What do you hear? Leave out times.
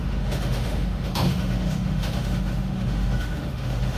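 Pliers working steel stay wire as it is bent into a loop.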